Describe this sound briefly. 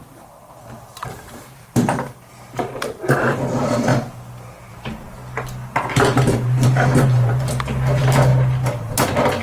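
K'nex plastic rods and connectors clicking and snapping together as pieces are handled and fitted onto a model.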